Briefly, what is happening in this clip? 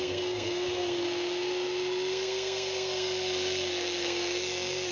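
Gas-engined pulling truck running at full throttle as it drags a weight-transfer sled.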